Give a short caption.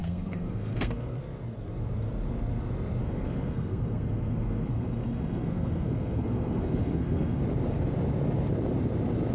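Kia Sportage accelerating hard from low speed to about 115 km/h, heard inside the cabin.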